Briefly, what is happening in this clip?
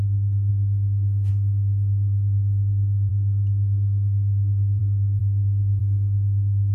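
A steady low electrical hum, one even tone with fainter overtones above it that never changes.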